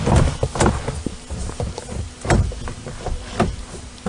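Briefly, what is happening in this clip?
A handful of separate clicks and knocks from a car's interior rear door handle and lock being worked, on a back door that will not open from inside. A faint steady hum lies under them.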